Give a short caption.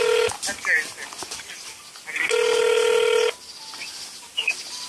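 Telephone ringback tone.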